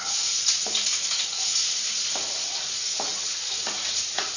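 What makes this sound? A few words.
frying onion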